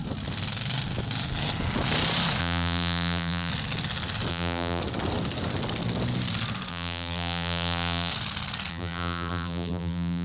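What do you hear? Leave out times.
Several full-size demolition derby cars' engines running and revving hard, their pitch rising and falling over a steady rumble.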